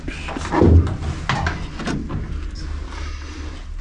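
Scattered knocks, clicks and light scraping of objects being moved or stepped on, with a louder dull thump just under a second in.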